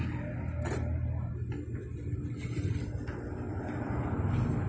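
Sewing machine motor humming steadily, with a few light clicks as the fabric is handled at the needle; the hum grows a little louder near the end.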